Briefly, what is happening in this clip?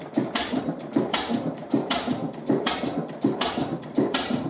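Novak single-cylinder stationary engine running steadily.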